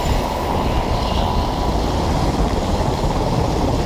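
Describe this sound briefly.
MH-60S Sea Hawk helicopter hovering close overhead: steady, loud rotor and twin-turboshaft engine noise, with rotor downwash buffeting the microphone.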